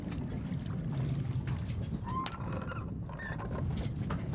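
Wind buffeting the microphone on a yacht's deck: a loud, steady low rumble, with a few light knocks and a couple of brief faint squeaks near the middle.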